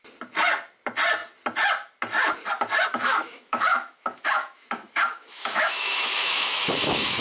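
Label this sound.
sanding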